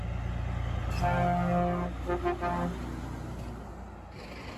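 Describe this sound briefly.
Semi trucks' diesel engines running as they drive past, with two air-horn blasts sounding as a chord.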